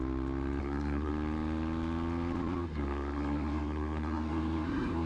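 KTM Duke 390's single-cylinder engine running loud through an aftermarket Akrapovic full-system exhaust under hard acceleration. The exhaust note climbs slowly, dips briefly about three seconds in, then climbs again.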